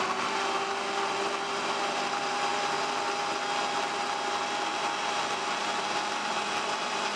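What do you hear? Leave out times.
A few clicks.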